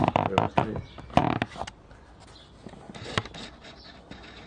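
Clicks, knocks and light scraping from things being handled close to the microphone, with a few sharp knocks in the first two seconds and one more about three and a half seconds in.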